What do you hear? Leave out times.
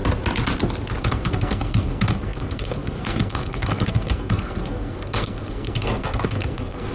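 Typing on a computer keyboard: irregular runs of quick keystrokes with short pauses between them, as short commands are entered.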